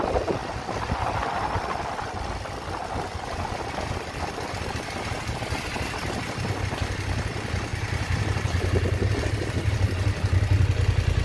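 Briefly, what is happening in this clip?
Motorcycle engine running under way.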